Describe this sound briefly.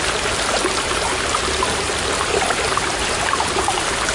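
Small waterfall pouring between boulders into a rock pool: a steady rush of falling water with small sharp splashes.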